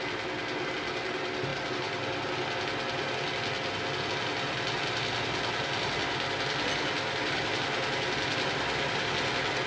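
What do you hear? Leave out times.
A machine spindle running while a long, thin drill bit bores into a steel bar.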